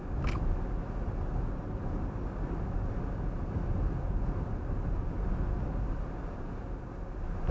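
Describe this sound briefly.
Car turn-signal indicator ticking evenly in a quiet cabin.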